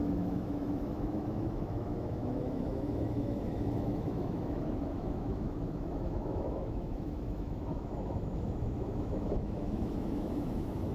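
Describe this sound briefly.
MTR East Rail Line electric multiple-unit trains at the platform: a steady electrical hum, with motor whines that glide up and down in pitch as the trains move.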